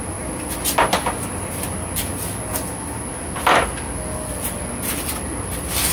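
Clicks and clunks from a homemade kayak trolling-motor lift as the electric trolling motor is pivoted up from tilted to upright. There are a couple of clicks about half a second in, a louder clunk about three and a half seconds in as the motor settles vertical, then a few faint ticks.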